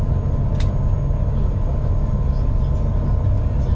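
Steady low drone of a high-speed catamaran ferry's engines and hull, heard from inside the passenger cabin while cruising at about 32 knots, with a faint steady whine running through it.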